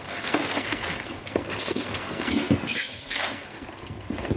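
Clear plastic packing bag crinkling and rustling in irregular bursts as hands dig through it inside a cardboard box and pull out coiled welding cables. The loudest crinkles come around the middle.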